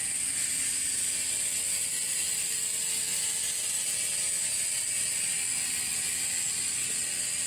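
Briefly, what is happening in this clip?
Miniature one-cylinder, single-acting steam engine driving a small model rail speeder around its track. It runs steadily with a fast, even mechanical clicking and a constant high hiss.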